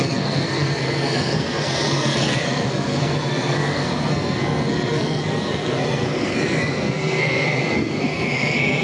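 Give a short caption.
Airbus A320-232's twin IAE V2500 turbofan engines running near idle with a steady whine and hum.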